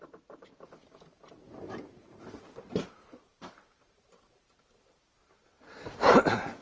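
Scattered small clicks and rustling of hands handling an electrical box and wires on a workbench. About five and a half seconds in there is a louder burst of rustling and knocking.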